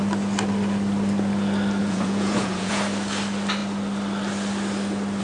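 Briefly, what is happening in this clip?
Steady low electrical hum with a few faint clicks and a soft rustle as the capacitance dial of a valve capacitance bridge is turned by hand.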